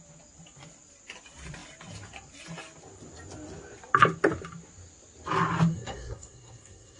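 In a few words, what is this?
birds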